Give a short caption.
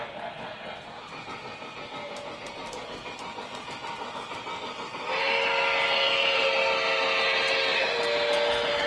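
Model steam locomotive's onboard sound system blowing its whistle in a series of long and short blasts.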